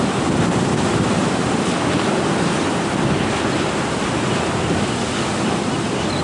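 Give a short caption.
Gentle Pacific Ocean surf breaking and washing up the beach.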